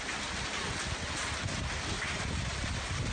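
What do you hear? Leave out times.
Violent storm: heavy rain pouring down with gusty low rumbling and scattered sharp cracks.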